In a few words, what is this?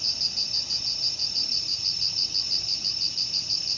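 insect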